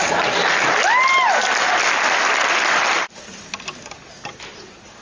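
Audience applauding in a hall, with one short high note that rises and falls about a second in. The applause cuts off abruptly a little past three seconds, leaving only faint knocks.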